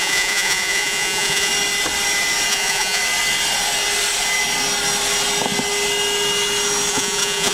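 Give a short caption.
Agaro Extreme handheld car vacuum cleaner running with a steady motor whine while its bristle brush attachment cleans the dashboard.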